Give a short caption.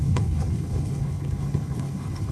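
Scattered small clicks, taps and light rattles of multimeter probe leads and plastic wiring being worked into a cramped sensor connector in an engine bay, over a steady low hum.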